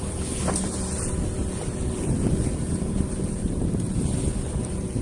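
Small fishing boat's engine running steadily, a constant low hum, with wind buffeting the microphone.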